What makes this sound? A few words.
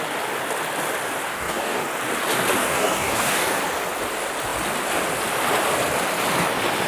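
waves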